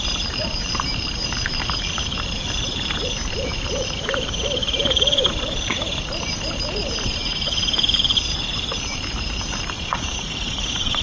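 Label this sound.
insects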